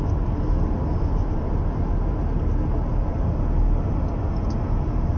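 Steady low rumble of tyre and road noise inside the cabin of a 2017 Lexus cruising at highway speed.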